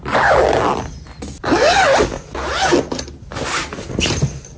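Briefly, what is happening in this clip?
A zipper being pulled in several short runs.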